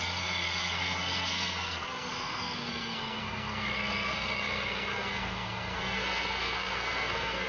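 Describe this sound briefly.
John Deere tractor engine running as it pulls a loaded silage trailer toward the camera and past it, growing slowly louder.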